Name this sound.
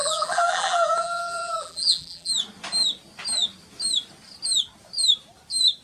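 chick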